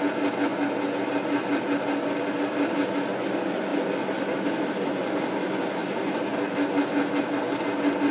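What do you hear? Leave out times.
South Bend lathe running steadily under power with its gear train whirring during single-point thread cutting of a 1-inch UNS thread.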